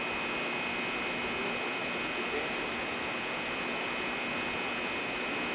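Steady background hiss with a faint electrical hum: room tone.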